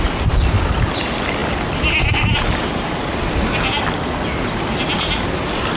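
Several short animal bleats, goat- or sheep-like, over soft wet squishing as hands knead small fish into spice paste in a steel bowl.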